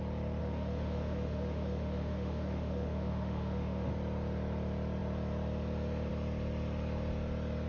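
Champion 2200-watt petrol inverter generator running steadily under a heavy load of about 1650 watts, an even engine drone with no change in speed.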